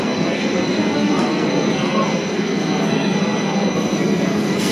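SBB fire-fighting and rescue train rolling past alongside the platform: a steady rumble of wheels on rail with a thin, steady high-pitched squeal over it.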